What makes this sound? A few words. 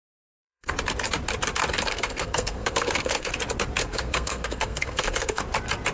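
clicking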